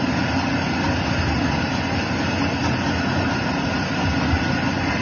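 Steady low background hum and hiss with no distinct event.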